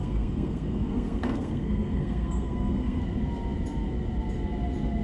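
Tram running on its rails, heard from inside the car: a steady low rumble with a whine that slowly falls in pitch, and two sharp clicks, one right at the start and one about a second in.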